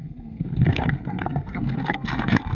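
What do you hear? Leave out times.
Sea water sloshing and gurgling around an action camera at the waterline in choppy sea.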